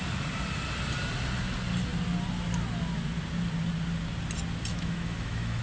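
Street traffic noise with a vehicle engine running steadily close by, a constant low hum. Two light clicks come a little before four and a half seconds in.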